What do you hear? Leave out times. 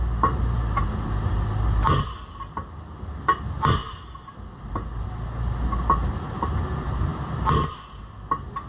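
Hammer blows on a steel bar driven down onto a seized piston in the cylinder sleeve of a John Deere 1010 diesel engine.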